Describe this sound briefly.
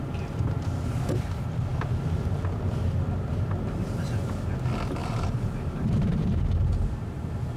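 Steady low rumble of wind on the microphone and road noise while travelling along a street.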